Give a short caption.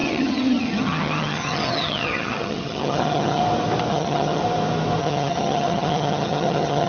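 High-speed router spindle of a CNC nesting machine running with a steady whine over a hiss of cutting and dust extraction.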